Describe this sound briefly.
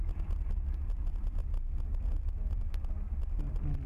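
A car being driven, heard from inside its cabin: a steady, loud low rumble of engine and road noise.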